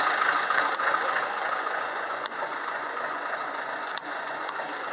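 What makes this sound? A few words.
excavator engine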